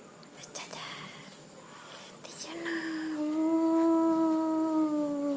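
A person humming one long, steady note for about three seconds, starting about halfway in and dipping slightly in pitch at the end. Before it, a quiet stretch with a few faint clicks.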